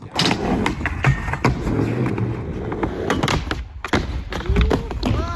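Skateboard wheels rolling over concrete, broken by a series of sharp clacks and knocks of the board striking the ground, the loudest about three and a half seconds in as a trick attempt ends in a fall. A short shout follows near the end.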